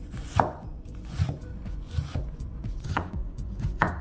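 Serrated chef's knife chopping red onion on a wooden cutting board: five sharp knocks of the blade against the board, a little under a second apart, the first and last the loudest.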